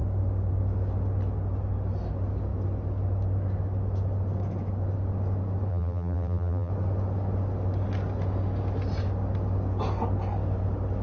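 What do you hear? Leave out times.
Steady low hum of a stationary E131-series electric train while it stands at the platform, with a few faint clicks.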